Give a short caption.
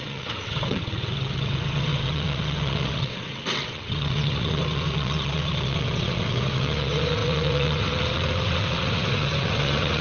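John Deere 5036D tractor's three-cylinder diesel engine running steadily as it pulls a cultivator through flooded paddy mud.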